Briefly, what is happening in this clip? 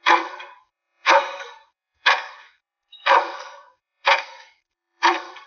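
Countdown timer ticking like a clock.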